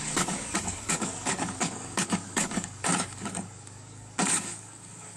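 A pointed tool jabbing at a paper picture on a board: about ten sharp taps roughly a third of a second apart, then one louder strike a little before four and a half seconds in.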